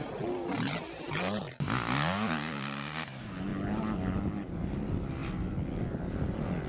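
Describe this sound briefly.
The four-stroke single-cylinder engine of a 2010 KTM 250 SX-F motocross bike being ridden hard.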